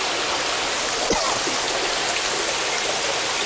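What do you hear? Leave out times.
Steady running water from the pipes and overflows of a recirculating fish-tank system.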